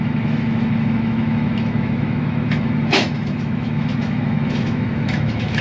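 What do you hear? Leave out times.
Steady low drone of running engine-room machinery, heard inside the engine control room, with scattered clicks and knocks.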